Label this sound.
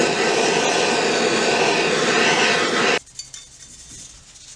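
gas torch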